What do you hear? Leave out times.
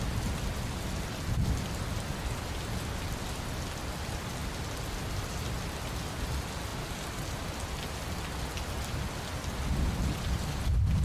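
Steady rain hiss with rolls of low thunder.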